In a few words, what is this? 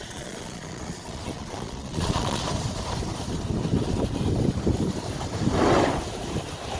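snowboard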